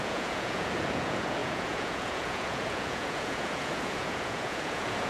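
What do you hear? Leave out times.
Sea surf washing onto the shore: a steady, unbroken hiss of small waves that swells and eases gently, with no single crash standing out.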